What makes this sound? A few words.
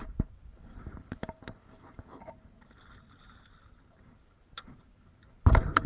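fish splashing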